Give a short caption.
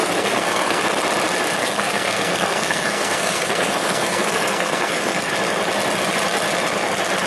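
Top Fuel dragster's supercharged, nitromethane-burning V8 idling, a loud, steady engine noise.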